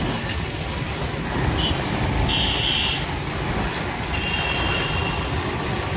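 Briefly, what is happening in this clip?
City road traffic: a steady rumble of motorcycles and auto-rickshaws going by.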